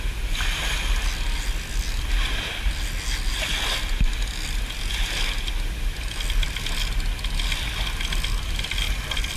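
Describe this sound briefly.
Wind rumbling on the microphone over a faint wash of small waves on the beach.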